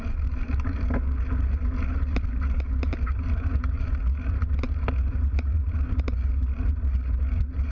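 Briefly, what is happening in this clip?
Mountain bike's knobby tyre rolling over a sandy dirt track, heard through a GoPro mounted by the rear wheel: a steady low rumble of tyre and frame vibration, with frequent sharp ticks of grit and small stones.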